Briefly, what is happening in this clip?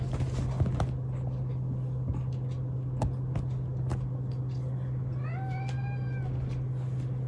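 Domestic cats meowing while play-fighting.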